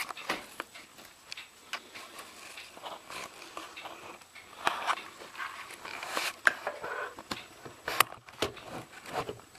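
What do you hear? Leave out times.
A Nike LeBron basketball sneaker being handled on a hard counter: irregular knocks, clicks and short scraping sounds.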